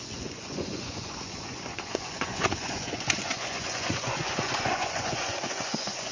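Hoofbeats of a ridden gaited mare on grass and dirt, getting louder from about two seconds in as she comes close.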